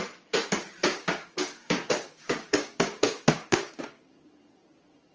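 A baby's hands slapping a plastic high-chair tray, about sixteen quick sharp smacks at roughly four a second, stopping a little over three seconds in.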